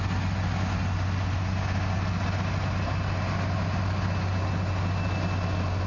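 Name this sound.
tractor engine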